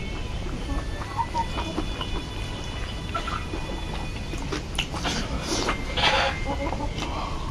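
Domestic chickens clucking, with a few short noisy mouth sounds of someone chewing food in the second half.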